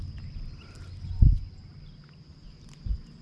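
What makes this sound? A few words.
animal call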